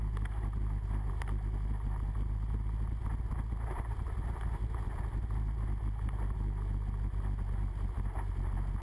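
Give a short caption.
All-terrain vehicle (ATV) engine running steadily while the quad drives through standing water, with water splashing around the tires.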